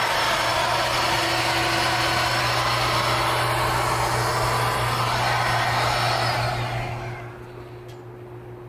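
Electric air pump blowing into an inflatable vinyl pool float, a steady whirring rush with a constant whine. About six and a half seconds in it shuts off and winds down with a falling pitch, followed by a few faint clicks.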